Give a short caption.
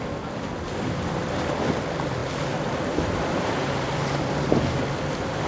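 Triple Mercury 350 outboards on a Boston Whaler 370 Outrage running at speed through rough inlet chop, a steady engine hum under the wash of waves and spray off the hull, with wind on the microphone.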